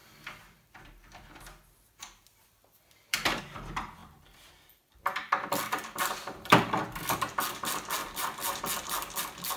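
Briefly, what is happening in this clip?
Screwdriver work on door-handle screws, with metal lever-handle parts clicking, rattling and scraping against a wooden door, in bursts with short pauses between.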